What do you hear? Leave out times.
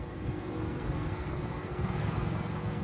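Steady electric motor hum with a constant pitch and a low, slightly fluctuating rumble underneath.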